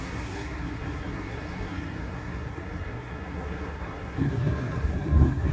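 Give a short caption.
Green city tram running on street rails close by.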